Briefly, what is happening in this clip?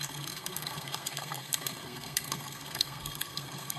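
Fire crackling: a steady hiss with frequent irregular sharp pops and snaps, over a low steady hum.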